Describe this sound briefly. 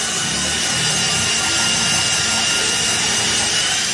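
Angle grinder with an abrasive disc running against the steel cylinder of a hydraulic jack: a steady motor whine over the rasp of the disc on metal.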